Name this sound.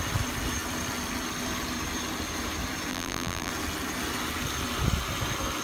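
wind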